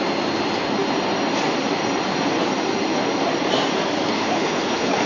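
Steady hum and hiss of a Thameslink electric multiple unit standing at the platform, with a faint steady high whine over it.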